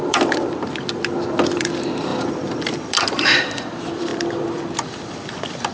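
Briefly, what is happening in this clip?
Vinyl electrical tape being peeled off the roll and wrapped around a wiring harness, with scattered sharp crackles and clicks as the tape pulls free and the wires are handled.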